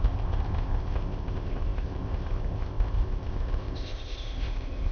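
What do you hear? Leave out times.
Steady low rumble of road and engine noise from a moving car, starting abruptly after a brief silent gap.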